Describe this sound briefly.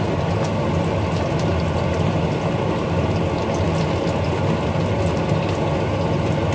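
Chicken fritters deep-frying in hot oil in a wok, sizzling and bubbling steadily with small scattered crackles, the fritters already browned.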